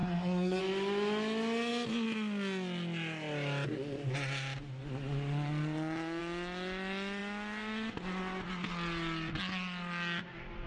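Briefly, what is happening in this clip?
Open-wheel single-seater race car engine revving through a slalom run. Its note climbs with each burst of acceleration and drops quickly at lifts and gear changes, several times over.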